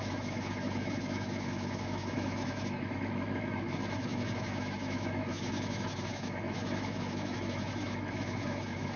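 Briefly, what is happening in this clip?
Sanding on car body panels.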